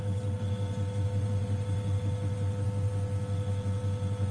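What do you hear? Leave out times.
Steady low hum throughout, with a few faint clicks.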